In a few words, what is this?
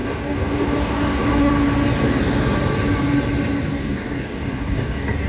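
passenger train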